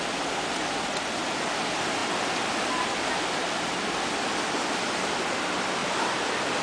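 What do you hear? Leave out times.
Swollen river in flood and muddy floodwater rushing, with rain falling.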